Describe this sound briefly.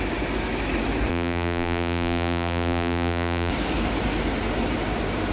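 Steady rushing air and low hum of running factory machinery on a chocolate coating and polishing line, with its air-handling and cooling units blowing.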